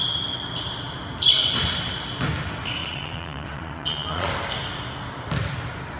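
Basketball bouncing on a hardwood gym floor, a handful of irregularly spaced bounces echoing in the hall, with short high-pitched sneaker squeaks as the player cuts and changes direction.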